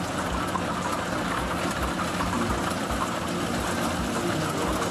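Yanmar rice combine harvester's engine and machinery running steadily as it drives slowly through the paddy.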